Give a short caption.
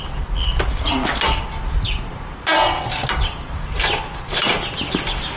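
Metal clinks and knocks of hand tools on the front strut's lower mounting bolts, irregular.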